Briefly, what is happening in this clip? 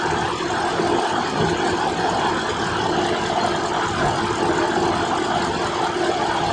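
Diesel engine of the small DC251 diesel locomotive idling with a steady hum.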